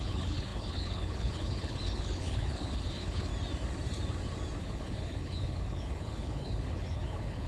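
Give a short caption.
GE CC 201 diesel-electric locomotive engine running with a steady low rumble as the train pulls away from the station.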